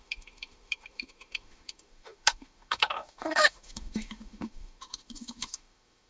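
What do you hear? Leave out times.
A screwdriver working the screws of the chain guard on an aluminium motorcycle swing arm (1996 Suzuki GSX-R750), with the parts being handled and shifted on the bench: scattered clicks, scrapes and knocks.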